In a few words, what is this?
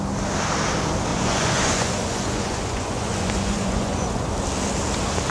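wind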